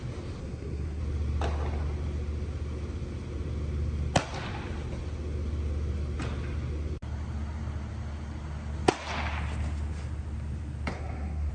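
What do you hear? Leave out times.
Baseballs popping into a catcher's mitt.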